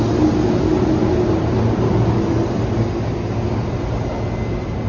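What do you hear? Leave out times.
Tobu 8000-series electric train pulling out of the platform: a steady low hum while it stands.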